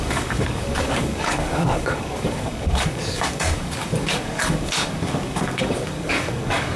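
Footsteps and light knocks: scattered irregular taps, with a cluster of sharper ones between about three and a half and five seconds in.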